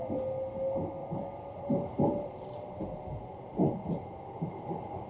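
E261-series Saphir Odoriko electric train pulling away, heard from inside the passenger cabin. A steady motor whine climbs slowly in pitch as the train gathers speed, with irregular clunks and knocks from the running gear.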